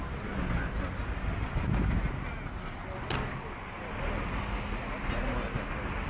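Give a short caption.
Continuous vehicle and road noise with a heavy low rumble.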